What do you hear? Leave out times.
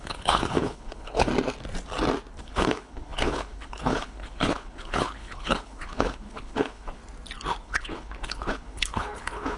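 Puffed corn crisp bar being bitten and chewed: a steady run of crisp crunches, bite after bite.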